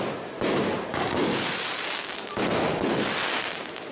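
Fireworks bursting overhead: about five sharp bangs in the first three seconds, each followed by crackling that fades away.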